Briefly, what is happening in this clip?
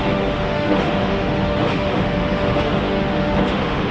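Snack pellet extrusion production line machinery running.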